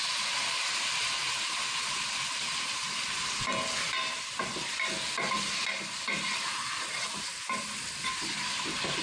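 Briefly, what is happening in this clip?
Beef searing in a little ghee in a granite-coated pot: a steady sizzle.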